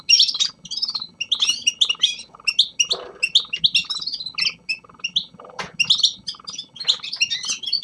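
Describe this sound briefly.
Several caged finches, among them a European goldfinch, singing and twittering together: a dense stream of rapid high chirps and trills with only brief pauses.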